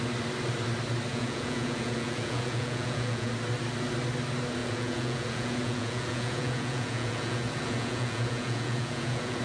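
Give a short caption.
DX268 two-for-one (TFO) twisting machine running, its rows of spindles spinning at speed: a loud, steady mechanical hum with a faint high whine over it.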